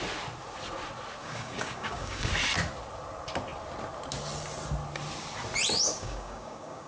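A wooden door being handled and opened: scattered clicks and knocks, one louder bump near three seconds in, and a short rising squeak about six seconds in.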